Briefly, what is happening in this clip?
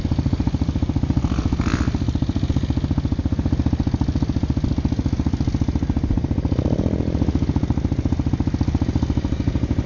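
Six-wheel amphibious ATV's engine running steadily as the vehicle swims across a pond, its spinning tyres throwing up water.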